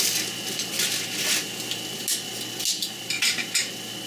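Metal fork and utensil scraping and clicking against a plate as a fried patty is turned over on paper towel. A soft rustling scrape in the first second and a half, then four sharp clinks in the second half.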